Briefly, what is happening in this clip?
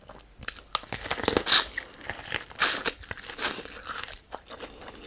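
A person chewing and biting corn on the cob close to the microphone.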